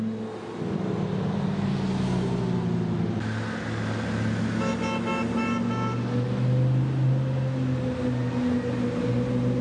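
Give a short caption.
Lamborghini Gallardo's V10 engine revving up and down again and again, its pitch rising and falling.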